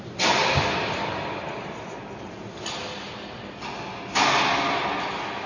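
Badminton rackets striking a shuttlecock during a rally: two loud sharp cracks, about half a second in and just over four seconds in, with fainter hits between them, each echoing for over a second in a large, bare hall. A brief low thud, a footfall on the wooden court, comes just after the first hit.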